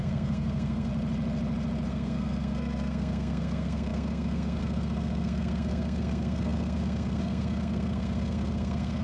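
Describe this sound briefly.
Harley-Davidson Heritage Classic's Milwaukee-Eight 114 V-twin running through a Rinehart exhaust while the bike is ridden at a steady pace.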